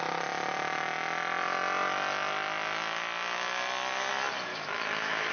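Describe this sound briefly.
Hino FG truck's diesel engine pulling away.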